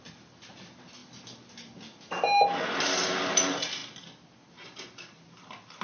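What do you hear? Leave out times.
A small dog moving about a room.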